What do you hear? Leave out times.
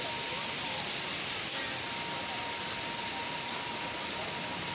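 Water from a stone fountain splashing steadily into a hot-spring pool, a constant rushing hiss, with faint voices and a thin steady high tone in the background.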